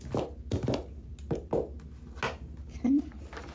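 A sheet of paper being handled over a rubber stamp: a rubber brayer rolled across it and put down, then the paper rustling as it is lifted off. There are a handful of sharp clicks and taps in the first two and a half seconds.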